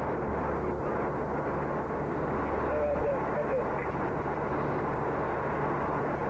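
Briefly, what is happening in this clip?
Steady cabin noise inside an airliner's cockpit in flight: a constant rush of airflow with a low engine hum.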